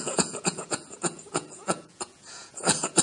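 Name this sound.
cough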